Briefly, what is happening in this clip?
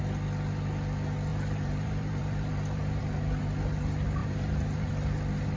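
Aquarium air pump humming steadily, with air bubbling in the tank water.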